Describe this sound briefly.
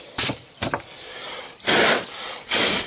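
A piece of cardboard scraping and brushing dust off a small inverter welding machine's circuit board: a few short scrapes.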